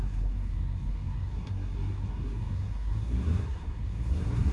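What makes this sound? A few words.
car engine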